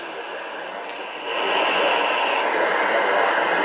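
AM radio static from the Eton Elite 750's speaker, tuned to a weak 720 kHz station, with a faint click near the start. About a second and a half in the hiss gets clearly louder as the rotatable ferrite-bar AM antenna is turned toward the station.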